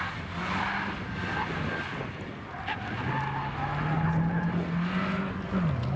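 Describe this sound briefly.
A car's engine revving up and dropping back again and again as it is driven hard through tight turns, with tyres squealing in the corners.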